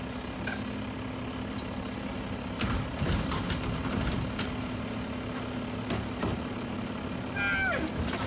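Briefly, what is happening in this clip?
Automated side-loader garbage truck working at the curb.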